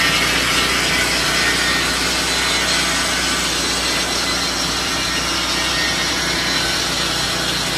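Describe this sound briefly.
Lucas Mill portable swing-blade sawmill running, its engine-driven circular blade cutting along a log.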